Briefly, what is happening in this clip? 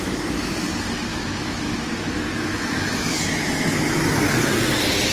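Road traffic on a wet road.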